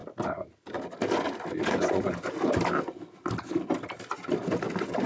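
Cardboard box being handled and opened by hand: rustling, scraping and small taps of the flaps and lid, with a short pause about half a second in.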